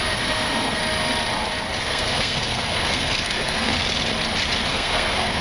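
Boeing 737 flight-deck noise during the takeoff roll: the engines at takeoff thrust and the rush of the airliner accelerating down the runway, a steady, even roar with no break.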